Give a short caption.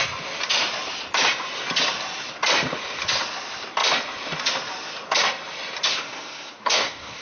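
Home-made twin-cylinder compressed-air locomotive running.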